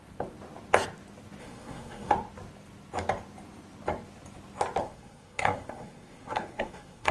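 A differential's crown wheel and pinion being rocked forwards and backwards by hand under load, giving light, irregular clicks and knocks about once a second as the teeth roll through the yellow engineer's marking paint to take a tooth contact pattern.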